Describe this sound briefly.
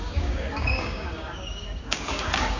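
Badminton rackets striking shuttlecocks in a reverberant sports hall: sharp, irregular clicks throughout as rallies go on.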